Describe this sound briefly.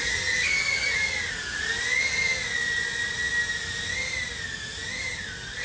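Tiny whoop FPV quad's small brushless motors (HappyModel EX1102) spinning 40 mm four-blade props, making a high-pitched whine whose pitch wavers up and down constantly with the throttle in flight.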